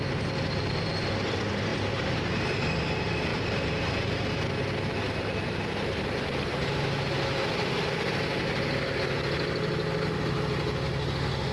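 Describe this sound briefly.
Passenger train coaches rolling past a station platform: a steady, loud rumble of wheels on rail.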